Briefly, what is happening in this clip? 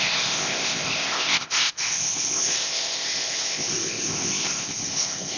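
Vacuum cleaner running with a steady suction hiss as its nozzle is worked over a rubber car floor mat, picking up grit and seed shells. The sound dips briefly several times.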